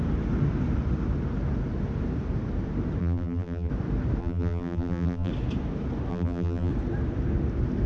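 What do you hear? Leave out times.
Wind buffeting the microphone.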